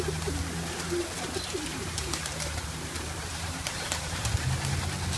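A flock of young racing pigeons cooing in a low, continuous murmur, with a few faint clicks.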